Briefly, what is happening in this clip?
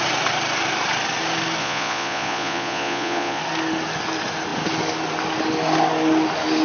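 Street traffic ambience: several motor vehicles pass by in turn, each rising and fading.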